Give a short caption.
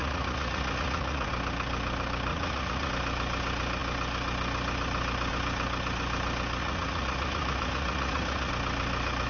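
John Deere crawler dozer's diesel engine running at a steady speed, heard up close in the open engine bay, while the hydrostatic drive pump is balanced with the machine running.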